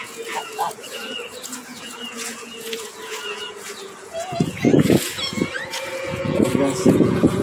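Domestic geese calling in short bursts, about halfway through and again a little later.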